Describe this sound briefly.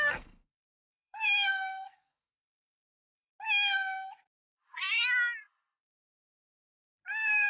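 About twenty separate recorded cat and kitten meows played back one after another from a cat-sounds phone app.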